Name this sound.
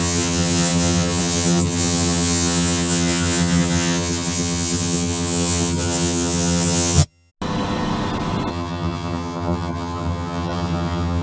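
ultrasonic transducer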